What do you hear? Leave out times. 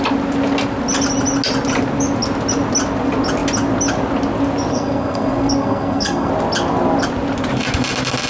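MIG welder laying a short weld.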